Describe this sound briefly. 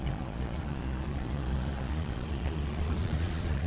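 Steady street traffic noise, a continuous low rumble with no single vehicle standing out.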